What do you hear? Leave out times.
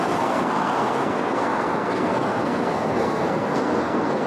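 A Florida East Coast Railway freight train's loaded rock hopper cars rolling steadily across a river trestle, a continuous rumble of wheels on rail with some clickety-clack.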